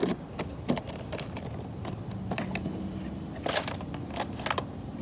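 Metal wrenches being handled, clinking against each other in a dozen or so light, irregular metallic clicks. A faint steady hum comes in about halfway.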